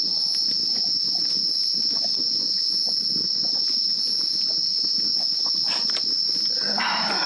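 Dense chorus of crickets: a loud, steady, high-pitched trill. Faint crackles from the campfire sit underneath it, and a short vocal sound comes near the end.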